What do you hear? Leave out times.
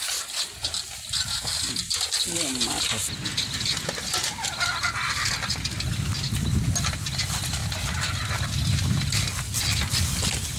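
Bicycle rolling on bare steel wheel rims with the tyres removed, over dry grass and dirt: a continuous, irregular clicking rattle from the rims and frame.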